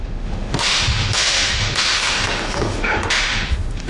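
Bamboo kendo swords (shinai) swishing through the air and clacking together several times in quick succession during sparring.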